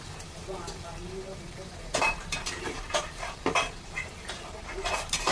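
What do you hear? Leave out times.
Perforated steel skimmer scraping and clinking against a kadhai and a wire-mesh frying strainer while fried dumplings are lifted out of the oil.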